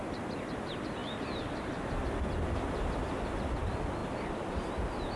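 Outdoor ambience: wind rumbling unevenly on the microphone over a steady rushing noise, with a few faint bird chirps and one sharp click near the end.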